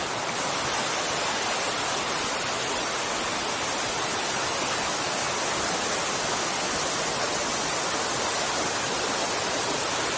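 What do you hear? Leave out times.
Mountain stream rushing over rocks and small cascades.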